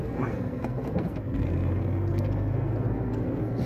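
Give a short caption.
Steady low rumble of a car driving, heard from inside the cabin: engine and road noise at a constant speed.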